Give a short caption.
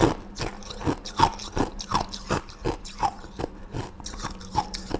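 Clear ice cubes being bitten and chewed: a dense, irregular run of sharp crunches and cracks as the cubes break between the teeth.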